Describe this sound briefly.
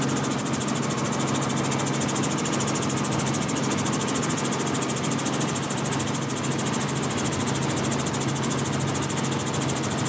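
A piston aircraft engine running steadily at idle, with an even low hum and no revving.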